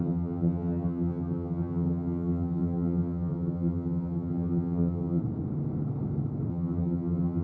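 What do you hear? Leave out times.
Steady cabin noise of a Boeing 747-400 on approach, heard from a window seat over the wing: the drone of its turbofan engines and rushing air, with a low steady hum under it.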